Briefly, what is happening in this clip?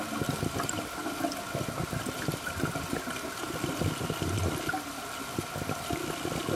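Underwater sound picked up by a camera in a waterproof housing: a continuous rush and gurgle of moving water with uneven low surges, and a faint steady tone underneath.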